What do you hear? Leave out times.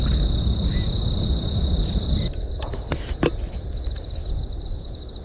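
Wind buffeting the microphone over a steady, pulsing high trill of insects in the grass.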